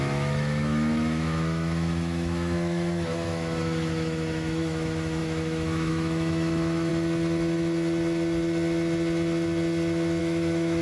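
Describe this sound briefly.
Motorcycle engine running on a roller dynamometer.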